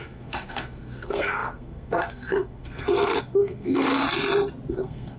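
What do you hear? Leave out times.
Wooden spoon stirring agar powder and sugar into water in a small saucepan.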